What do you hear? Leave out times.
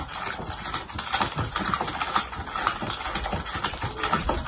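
Spoon stirring a baking soda and washing-up liquid mixture in a plastic cup: faint, quick, continuous clicking and scraping of the spoon against the cup.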